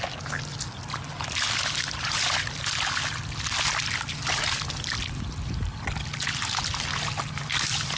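Bare feet treading through shallow muddy water, a string of irregular small splashes and squelches roughly once a second.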